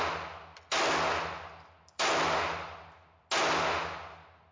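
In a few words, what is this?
pistol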